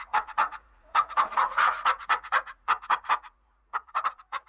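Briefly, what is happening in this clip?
Chicken clucking.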